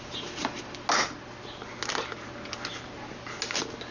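Shrink-wrap plastic on a small box being cut with a utility knife and handled: a few scattered light clicks and rustles, with one sharper click about a second in.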